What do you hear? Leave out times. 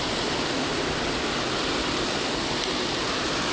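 Water pouring over a low concrete weir, a steady rushing noise.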